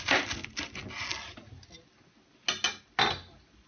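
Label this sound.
knife cutting onion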